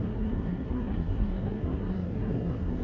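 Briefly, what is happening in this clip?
Steady harbour ambience: a low rumble and hiss with a constant hum running through it.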